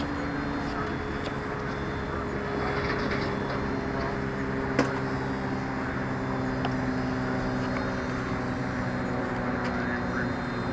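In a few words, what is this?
aircraft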